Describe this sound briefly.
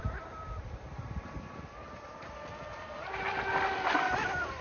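Pro Boat Formula Fastech RC speedboat running at speed, its 2000 kV brushless motor giving a steady whine over the hiss of its spray.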